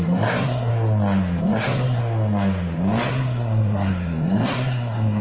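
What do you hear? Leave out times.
Modified turbocharged Honda Civic sedan (10th generation) with an aftermarket triple-tip center exhaust, its engine revved again and again.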